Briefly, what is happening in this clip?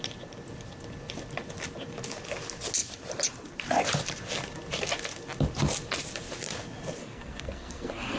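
Irregular soft clicks, crinkles and rustles of handling: a rubber-gloved hand holding a newborn kitten to a nursing bottle on a crinkly pad, with a few sharper knocks.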